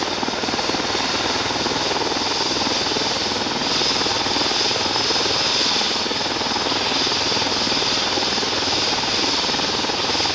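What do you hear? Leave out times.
Airbus H135's twin Pratt & Whitney PW206B3 turboshaft engines and rotor running steadily on the ground before take-off.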